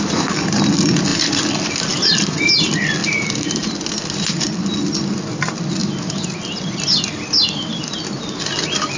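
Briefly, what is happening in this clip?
A small wood fire crackling as split sticks are laid onto it.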